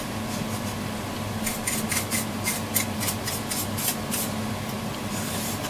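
Quick scratchy strokes of a small hand tool working on the radio's dial panel, about four a second for roughly three seconds from a little under two seconds in, over a faint steady hum.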